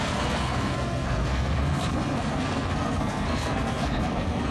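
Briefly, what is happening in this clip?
Heavy diesel earthmoving machinery running steadily under load, with a deep engine rumble and scattered metallic clanks and rattles.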